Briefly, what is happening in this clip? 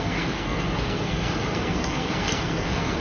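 Aquarium water trickling and dripping steadily, with a low pump hum under it and scattered small clicks.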